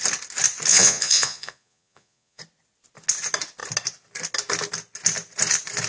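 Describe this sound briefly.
Rapid clicking and rattling of a tool turning out the long bolt that holds the factory buttstock on a 12-gauge pump shotgun.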